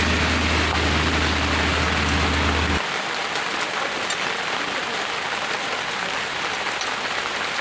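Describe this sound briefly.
Steady rain falling.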